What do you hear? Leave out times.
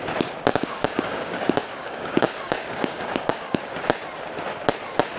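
Piromax PXC309 'Photon' 236-shot consumer fireworks battery (20/25/30 mm shots) firing.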